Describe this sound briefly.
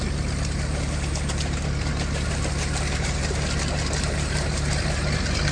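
Sherp all-terrain vehicle's diesel engine running steadily under load while driving.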